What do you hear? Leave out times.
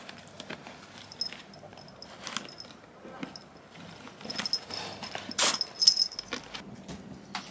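Small bell on a kitten's collar jingling while the kitten claws and bites a sisal-rope scratching toy, with scratching and rustling of claws on the rope.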